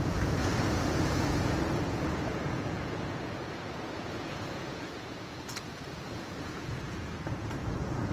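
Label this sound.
surf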